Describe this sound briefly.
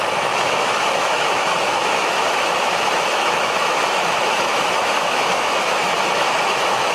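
Metolius River whitewater rushing over rocks in a small rapid, a steady, even rush of water.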